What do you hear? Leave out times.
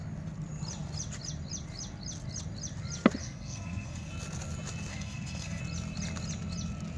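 Birds chirping in quick repeated series over a steady low hum.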